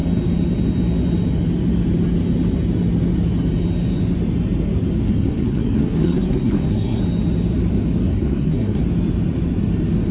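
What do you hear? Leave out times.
Cabin noise of a Boeing 737-800 on approach, heard inside the cabin: the CFM56-7B turbofans and rushing air make a steady rumble with a constant low hum.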